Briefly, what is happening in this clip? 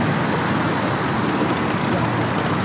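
City street traffic noise, steady throughout.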